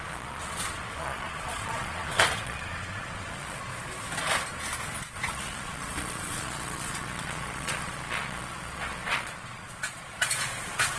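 Street ambience at a roadside food stall: a steady low traffic rumble with scattered sharp clicks and knocks from the stall work, the loudest about two seconds in and a quick run of them near the end.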